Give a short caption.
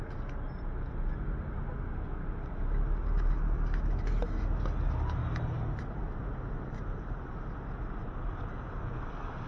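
Street traffic ambience.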